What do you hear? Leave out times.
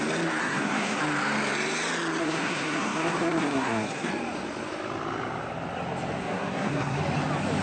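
A Dodge Charger's engine revving hard with tyres squealing in a burnout. After a sudden cut, a lifted Dodge Ram pickup's engine revs up as it spins its tyres on the wet street and pulls away. Crowd voices run underneath.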